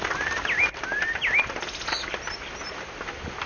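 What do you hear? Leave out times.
Steady rain falling on pine forest foliage and needle litter, a dense even patter of drops.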